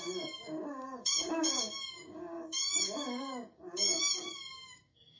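A squeaky toy squeaking in about four bursts, roughly a second apart, played through a TV's speaker. Under it a German shepherd howls and whines along with wavering calls. Both stop briefly near the end.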